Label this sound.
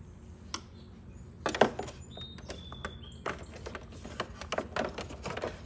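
hands handling parts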